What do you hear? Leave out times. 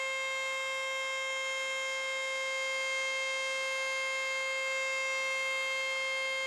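ACA Screamer S-2 electromechanical warning siren sounding a full alert: one loud, steady siren tone held at a constant pitch.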